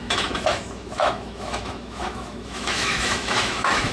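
Kitchen utensils clacking as a spoon is taken from the utensil holder, then a spoon knocking and scraping in a pan as a block of raw ground beef is broken up. The sharpest clacks come about a second in and again near the end.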